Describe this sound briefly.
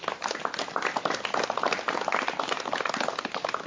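Small audience applauding.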